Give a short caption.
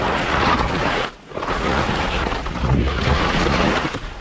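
Loud wind rush over the microphone of a skier skiing a mogul run, mixed with skis scraping the snow.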